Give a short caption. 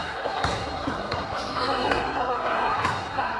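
A basketball bouncing on an indoor court during a game, among many voices, all echoing in a large gym.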